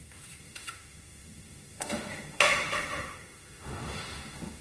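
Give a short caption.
Metal spoon stirring and scraping fried dried chillies and spices in a metal frying pan, with scattered clicks of spoon against pan over a faint sizzle.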